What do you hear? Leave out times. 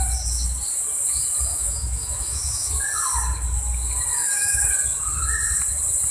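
Evening insect chorus of crickets and other insects: a steady, high-pitched trill with rows of quick repeated chirps just below it, and scattered short calls at a lower pitch throughout.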